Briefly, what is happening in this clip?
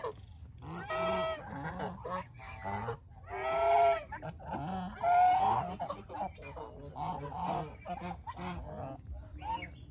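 A flock of domestic geese honking and calling back and forth.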